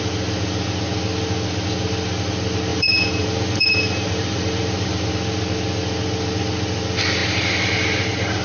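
Touchscreen beeper of a Lerdge S 3D-printer control board, giving a short high beep with each tap on the menu. One beep comes right at the start and two more close together about three seconds in. A steady low hum runs underneath, and there is a brief rustle near the end.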